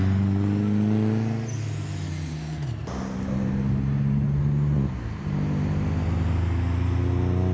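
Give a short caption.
Toyota Chaser's engine accelerating hard through the gears: the pitch climbs, drops at each of three upshifts and climbs again.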